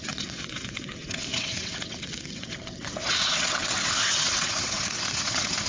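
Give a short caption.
Whole trout frying in olive oil in a frying pan.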